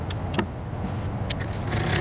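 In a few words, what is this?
sewing machine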